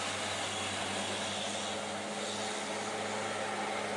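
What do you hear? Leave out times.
Heavy diesel truck engine pulling steadily on a mountain climb. It grows louder as the truck approaches and passes close.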